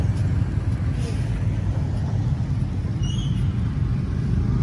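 Steady low rumble of wind buffeting the phone's microphone outdoors, with a faint short high chirp about three seconds in.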